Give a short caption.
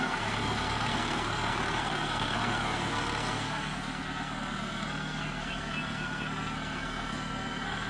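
Kubota M6040SU tractor's four-cylinder diesel engine working under load as it pushes mud with its front blade.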